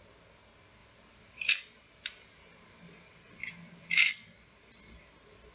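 A handful of coins clinking against each other and a small plastic LEGO drawer. There are a few separate sharp clinks, then a louder brief jangle about three and a half seconds in.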